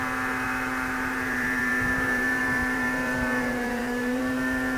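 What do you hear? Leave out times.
Raptor RC helicopter's nitro engine running at a steady high pitch, its speed held by a governor.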